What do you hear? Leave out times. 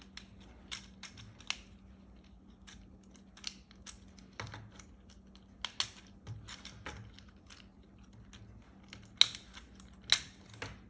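Plastic clicks, snaps and rattles of a Transformers Cyberverse Deluxe Soundwave action figure's joints and panels being folded by hand during its transformation, scattered irregularly with a few louder bursts of clatter.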